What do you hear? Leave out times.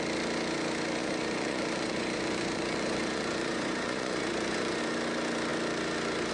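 Harbor Freight band sawmill's gas engine running steadily under load as the band blade cuts lengthwise through an oak log.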